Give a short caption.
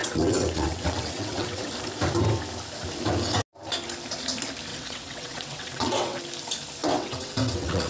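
Chicken curry sizzling in a metal kadai while a steel ladle stirs it, scraping and knocking against the pan in several louder spells.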